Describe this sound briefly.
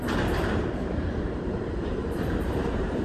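A New York City subway C train pulling into an underground station.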